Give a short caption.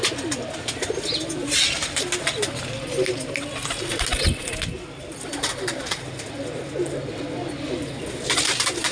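Pigeons cooing, several low wavering coos overlapping, with many sharp clicks and taps scattered through.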